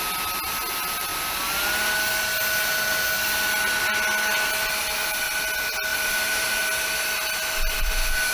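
Small brushless fan motor of a handheld bladeless fan running with a steady high whine over a rush of air. Its pitch steps up about one and a half seconds in. Near the end there is a short, loud, low rumble.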